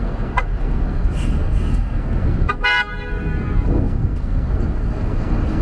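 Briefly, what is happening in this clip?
Steady downtown traffic rumble.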